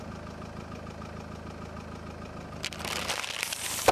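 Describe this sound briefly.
A car engine idling steadily under four separate bursts of crunching and cracking as a tyre rolls slowly over and crushes vegetables (a long gourd and cucumbers) and a snack packet. The last burst ends in one sharp pop, the loudest sound.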